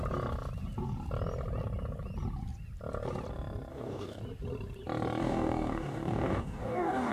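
Lions growling over a kill in a series of rough bouts a second or two long: a contest over who feeds at the carcass.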